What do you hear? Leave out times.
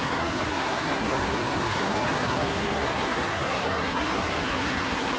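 Sea surf on a sandy beach.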